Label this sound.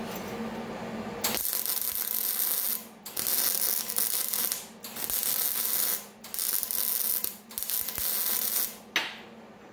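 welder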